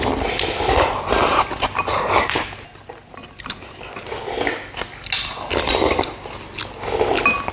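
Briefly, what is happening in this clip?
Several people chewing and eating at a table, with frequent small clicks of chopsticks and spoons against ceramic bowls.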